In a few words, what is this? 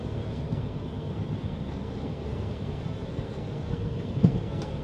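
boat ambience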